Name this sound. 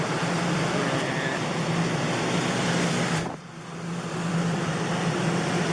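machine hum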